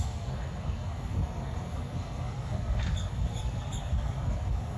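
A golf driver striking the ball off the tee: one sharp crack right at the start. A low rumble of wind on the microphone follows.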